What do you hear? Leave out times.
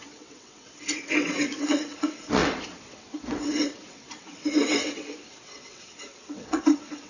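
Small pressed-steel toy parts being handled and pressed together with a small screw clamp: light metallic clicks, taps and scrapes of a steel pin and bracket.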